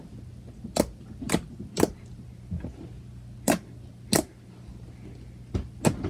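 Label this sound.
slime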